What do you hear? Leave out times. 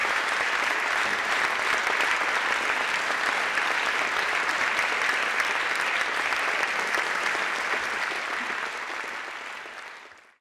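Audience applauding.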